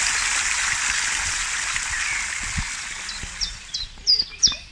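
Fountain water splashing as a steady hiss, fading away around the middle; a soft low thump follows. Then a small bird calls in a quick series of short, high, falling chirps, about three a second.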